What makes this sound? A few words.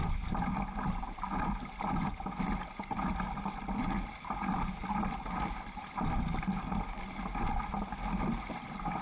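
kayak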